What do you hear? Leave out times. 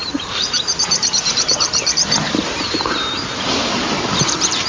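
African bush elephant drinking: faint trickling and pouring of water as it draws water up with its trunk. Birds call in the background.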